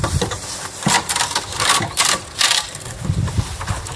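Old weathered wooden planks knocking and clattering as they are pushed and pulled by hand, with a handful of sharp clacks in the middle.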